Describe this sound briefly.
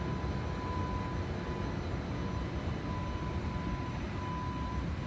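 JR Freight EH500 twin-section electric locomotive moving slowly past at close range, its running gear rumbling.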